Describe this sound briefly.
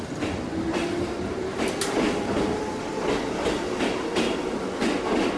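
Train running over rail joints.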